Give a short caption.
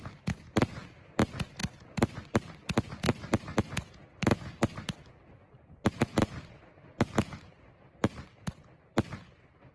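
A 66-shot 2-inch firework cake firing shell after shell. Each shot lifts off with a thump and bursts in a sharp bang.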